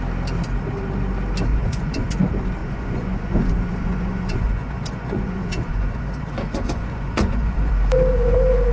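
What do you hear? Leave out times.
Ford F-450 tow truck's Power Stroke diesel engine running steadily, with scattered sharp clicks and knocks.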